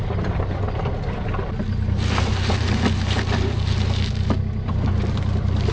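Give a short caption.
Excavator's diesel engine running steadily.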